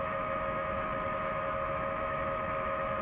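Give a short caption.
Quadcopter drone's rotors humming steadily while it hovers, as picked up on board: a constant two-note whine over a rushing noise, with no change in pitch or level.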